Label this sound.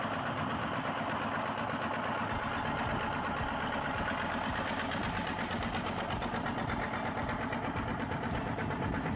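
boat engine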